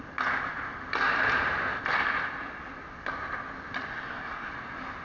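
Hockey skates scraping and cutting on rink ice: about six sharp scrapes, each trailing off in a short hiss, the loudest about a second in.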